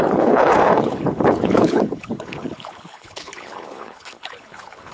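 Kayak moving across open lake water. Wind on the microphone is loud for about the first two seconds, then eases, leaving small water splashes and drips against the hull.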